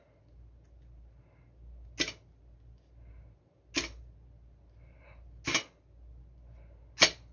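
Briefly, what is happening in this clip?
A ceramic striker scraped down a ferrocerium rod, throwing sparks onto frayed duct tape.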